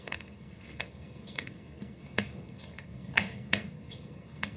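Hand kneading and pressing soft pumpkin and rice-flour dough on a plate: a series of short, sharp slaps and pats at irregular intervals, about seven in all, the loudest around three and a half seconds in.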